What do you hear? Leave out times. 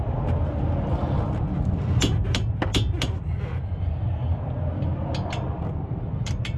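Torque wrench ratcheting on the front brake caliper bracket bolts.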